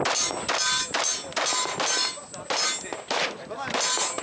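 Glock 21 Gen 4 .45 ACP pistol fired in a steady string of about ten shots, roughly two a second, each crack followed by a short ring.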